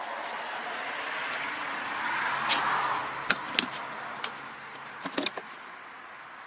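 Plastic toolbox latch snapping open with two sharp clicks, then a few lighter clicks as the lid is lifted, over rustling handling noise.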